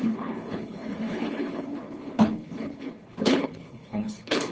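Metal baking tray scraping along the rack as it is slid into a countertop electric toaster oven, followed by several sharp knocks and clacks as the tray seats and the oven's glass door is shut.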